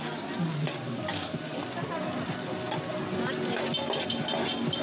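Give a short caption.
Metal spatula scraping and clanking irregularly against a large flat steel frying pan as stir-fried noodles are scooped up, over a steady sizzle of hot oil.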